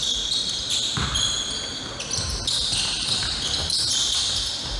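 Basketball play on a gym court: repeated high-pitched squeaks of sneakers on the floor, with the dull thuds of the ball being dribbled.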